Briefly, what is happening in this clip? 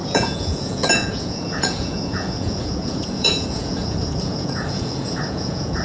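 A spoon clinks sharply against a plate a few times.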